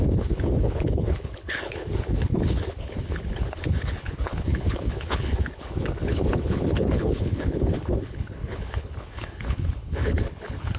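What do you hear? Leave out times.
Footsteps of a hiker walking on a dirt and gravel trail, with an uneven low rumble on the microphone.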